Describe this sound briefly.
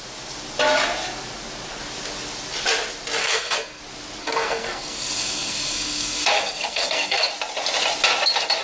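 Chopped onion, celery and pepper sizzling as they go into hot roux in a stainless steel sauté pan. A wire whisk clanks repeatedly against the pan as the vegetables are stirred and the pan is tossed.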